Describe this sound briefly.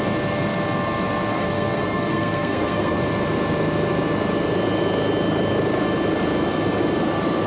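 Helicopter in flight heard from inside the cabin: steady, loud engine and rotor noise with a high whine of several constant pitches over it.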